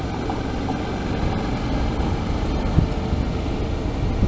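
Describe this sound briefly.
Suzuki V-Strom 650's V-twin engine running under way on a gravel road, mixed with tyre noise on loose stones.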